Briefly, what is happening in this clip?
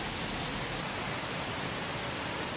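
Waterfall and river water rushing over and between rock boulders: a steady, loud rushing noise.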